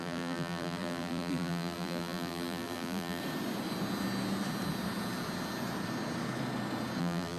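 Steady outdoor background noise: an even hiss and rumble with no distinct events.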